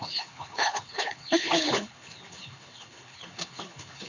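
Chickens clucking, with louder calls in the first two seconds, then fainter short falling calls.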